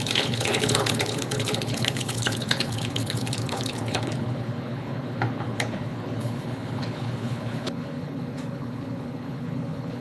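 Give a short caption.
Commercial kitchen work.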